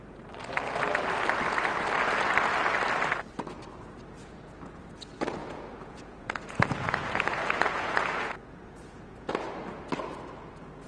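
Tennis crowd applauding, then a few sharp hits of the ball during a rally, then a second, shorter round of applause.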